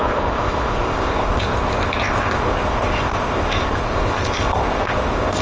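Close-miked eating sounds: a mouthful of rice being chewed, with small wet clicks and smacks and one sharper click about three seconds in, over a steady low hum.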